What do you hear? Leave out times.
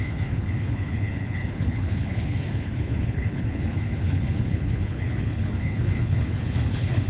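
Double-stack container cars of a BNSF intermodal freight train rolling past: a steady rumble of steel wheels on rail, with a thin high squeal running through it.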